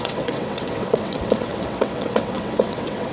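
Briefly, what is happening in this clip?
Scattered light clicks and clinks of a thin utensil against the inside of glass mason jars as it is worked down through packed peppers in brine to free trapped air bubbles.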